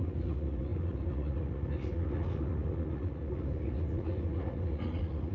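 CRH1A electric multiple unit running at steady speed, heard inside the passenger car: a steady low rumble with a level hum from the traction motors. A short sharp click comes near the end.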